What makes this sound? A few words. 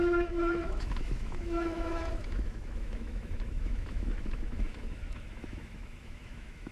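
bicycle brakes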